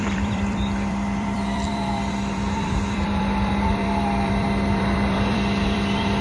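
Boom crane truck's engine running steadily with a constant droning hum while the crane is being worked.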